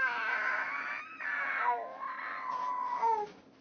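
A baby's voice: long, drawn-out high-pitched calls, broken briefly twice and ending about three and a half seconds in.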